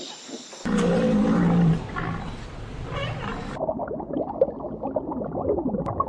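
Loud, low animal calls, in pieces that change abruptly about half a second in and again about three and a half seconds in.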